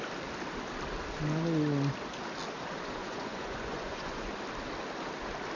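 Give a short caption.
Steady rush of a flowing river's current.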